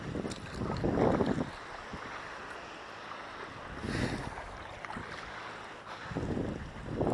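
Wind buffeting the microphone in three rough gusts, about a second in, about four seconds in and near the end, over a low steady wash of shallow sea water.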